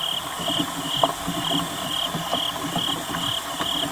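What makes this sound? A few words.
insect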